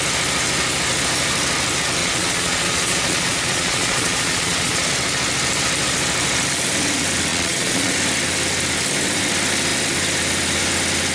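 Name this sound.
motorcycle engine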